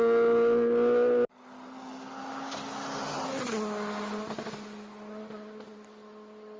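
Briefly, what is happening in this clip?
Rally cars running flat out on a stage, engines revving high with abrupt gear changes, in several short cut-together passes.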